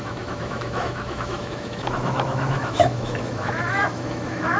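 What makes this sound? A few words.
puppy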